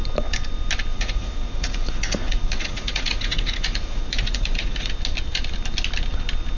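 Computer keyboard being typed on, quick irregular keystrokes with short pauses between runs, over a steady low hum.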